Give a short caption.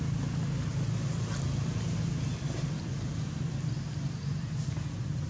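Steady low rumble of a running motor, with an even hiss above it.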